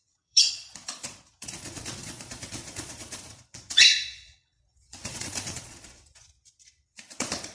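African grey parrot flapping its wings inside a wire cage, in several separate bouts of rustling, rattling feathers, with one loud sharp burst about four seconds in.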